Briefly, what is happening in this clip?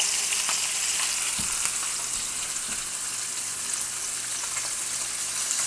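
Flour-coated trout frying in a pan of hot oil: a steady sizzle.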